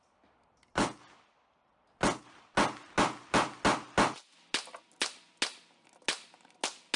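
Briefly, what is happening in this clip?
Gunshots at an outdoor range.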